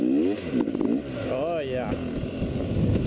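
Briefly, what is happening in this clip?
Single-cylinder two-stroke engine of a 2012 KTM 250 XC-W enduro motorcycle being ridden, heard from on the bike. It revs up and down repeatedly as the throttle opens and closes.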